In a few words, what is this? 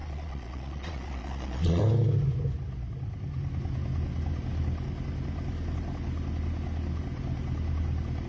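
car exhaust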